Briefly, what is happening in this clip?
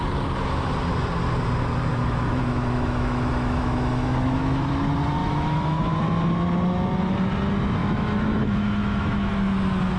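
Carburetted Yamaha YZF-R1 inline-four engine under way, its note rising and falling slowly several times as the bike speeds up and eases off, over a steady rush of noise.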